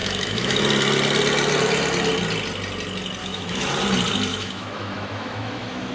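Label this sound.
car engine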